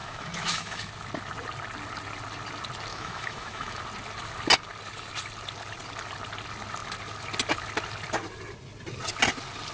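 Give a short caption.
Fish and taro curry simmering in a pot on a gas stove: a steady bubbling hiss, with scattered sharp clinks of a metal spatula and lid against the pot.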